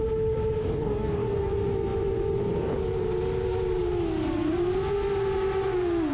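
A 7-inch FPV quadcopter's Emax Eco II 2806.5 brushless motors spinning HQ 7x3.5x3 three-blade props, whining steadily in flight over a low rush of noise. The pitch sags twice as the throttle eases, once about two-thirds of the way in and again more deeply near the end.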